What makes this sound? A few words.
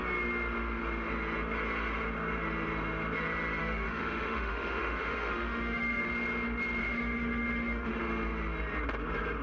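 race car engine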